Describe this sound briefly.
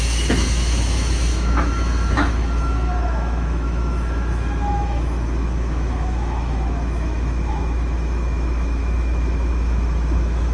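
Sotetsu 9000 series commuter car standing at a station with a steady low hum.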